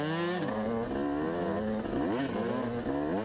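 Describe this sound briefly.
Yamaha YZ125 two-stroke single-cylinder dirt bike engine being ridden hard, revving up and down constantly.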